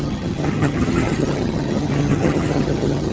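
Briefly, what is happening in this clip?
A freight train's cars, a covered hopper and a long string of tank cars, rolling past close by, their steel wheels clattering over the rails in a repeating rhythm.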